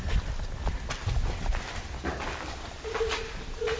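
Footsteps on sandstone and grit, a sharp step about once a second, over low rumbling thumps from a handheld camera microphone being jostled while walking.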